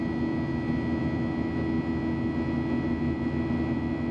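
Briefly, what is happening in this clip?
Cabin noise of a Boeing 737-800 in the climb after takeoff.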